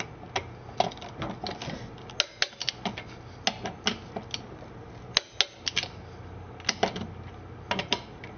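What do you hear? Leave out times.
Lug nuts being tightened with a torque wrench and socket: a run of irregular, sharp metallic clicks from the wrench's ratchet.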